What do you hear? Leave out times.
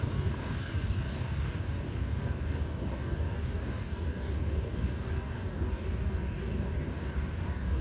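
Union Pacific freight train climbing a grade under heavy load.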